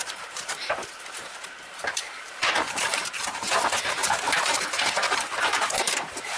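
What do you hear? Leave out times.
Irregular clicks, rustles and knocks of an old wiring harness being handled and pulled at the firewall, with wires and plastic connectors tapping the car's sheet metal.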